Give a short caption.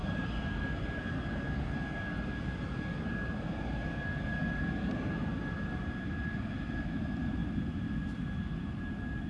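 de Havilland Venom's single Ghost turbojet running at taxi power.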